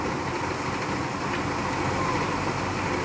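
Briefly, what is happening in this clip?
Diesel engines of recovery trucks running, swelling louder and easing off several times.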